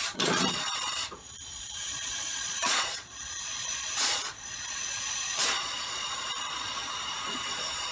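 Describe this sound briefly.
Several short bursts of hissing and knocking from the valves and air fittings of a home-built six-cylinder compressed-air engine as they are handled, during a hunt for a leaking valve.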